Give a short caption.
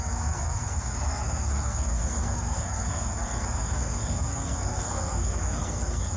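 Crickets chirping in a steady, unbroken high-pitched chorus, over a low rumble.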